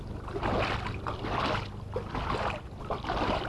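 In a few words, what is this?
wading footsteps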